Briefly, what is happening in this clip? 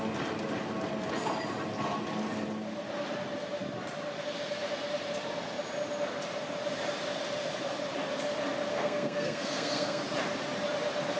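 Vintage electric streetcar running on street rails: a rumble of wheels and running gear.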